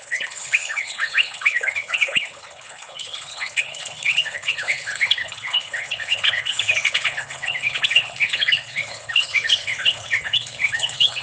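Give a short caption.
Yellow-vented bulbul singing long runs of rapid chattering, bubbly notes (the 'ropel' style), with a couple of short lulls.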